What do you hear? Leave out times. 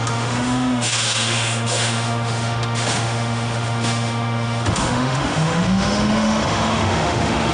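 Mack LEU garbage truck's diesel engine running.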